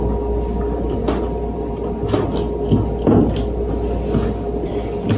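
Light clicks and small scrapes of a screwdriver pressing open the spring terminals of a pneumatics control module as solenoid wire ends are pushed in, a handful of clicks with the sharpest about three seconds in, over a faint steady hum.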